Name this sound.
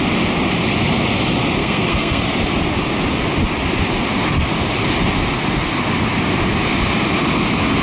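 ambience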